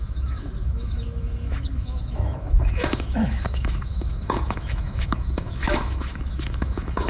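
Tennis balls being struck with a racket and bouncing on a hard court: a string of sharp pops starting about two and a half seconds in, roughly one a second, the loudest near two and a half and five and a half seconds in.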